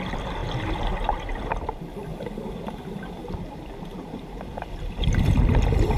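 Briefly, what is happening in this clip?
Scuba diver breathing through a regulator underwater.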